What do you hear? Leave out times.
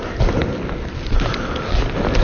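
Footsteps of a rider in riding boots walking down a rocky, rooty forest trail, with heavy breathing close to the helmet microphone. Near the two-thirds mark there is one louder rush of breath or noise.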